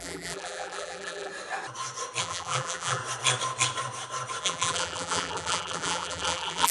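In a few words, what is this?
hand saw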